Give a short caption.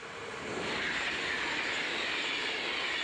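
NS VIRM double-deck electric train passing over a level crossing.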